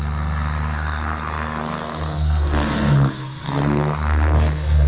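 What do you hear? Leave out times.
Radio-controlled XLPower 550 helicopter flying: its rotor and motor whine rises and falls in pitch as it manoeuvres.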